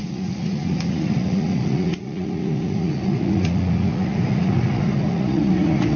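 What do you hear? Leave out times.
Coffee roaster cooling tray running: the agitator arms stir freshly roasted beans, which rustle and rattle over the steady hum of the machine's motors, with a few scattered clicks.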